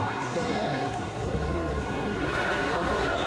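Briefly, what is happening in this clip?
Spectators and coaches talking over one another in a school gym.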